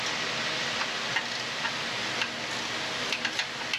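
Steady shop background noise with a faint hum, and about five scattered sharp clicks and taps of metal tools, mostly in the second half.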